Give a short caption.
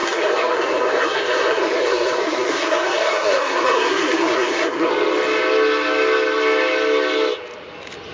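Six-chime steam locomotive whistles blowing chords in long blasts broken by short gaps. First comes Southern Railway #4501's Central of Georgia six-chime whistle.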